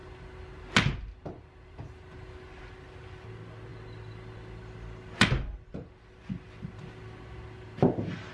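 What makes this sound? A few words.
golf shot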